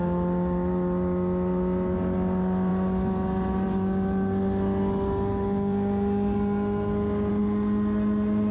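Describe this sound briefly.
Race car engine heard from inside the cockpit, running hard under load.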